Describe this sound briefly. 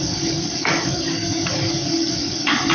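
Beef and broccoli cooking in a pan.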